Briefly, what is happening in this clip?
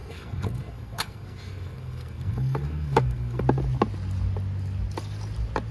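Hands mixing raw chicken pieces, onion and tomatoes in a metal pan.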